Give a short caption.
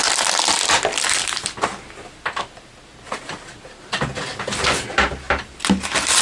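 Crinkling and rustling of plastic soft-lure bags and packaging as they are pulled from a mailed cardboard box.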